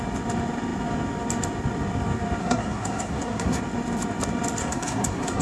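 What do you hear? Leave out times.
Laptop keys being typed and clicked in short irregular runs while AutoCAD commands are entered, over a steady electrical hum.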